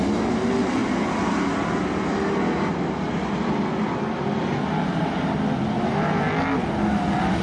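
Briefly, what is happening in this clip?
Several BriSCA F1 stock cars' V8 engines racing round a short oval. A continuous loud din whose pitch keeps rising and falling as the cars rev up and ease off through the laps.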